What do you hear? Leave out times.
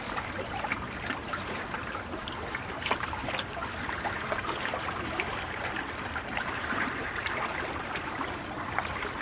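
Steady rushing, trickling water noise, with a few sharper clicks scattered through it.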